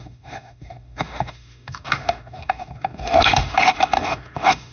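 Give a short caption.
Screwdriver working the mounting screws of an old duplex wall outlet: scattered clicks, scrapes and knocks of metal on metal, some much sharper than others.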